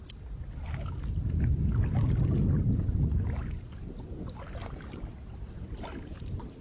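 Double-bladed kayak paddle dipping and pulling through lake water beside a canoe, with light splashes and drips every second or so, over a low rumble that swells and then eases about three and a half seconds in.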